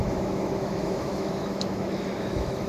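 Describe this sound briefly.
Steady rush of a fast-flowing river over rapids.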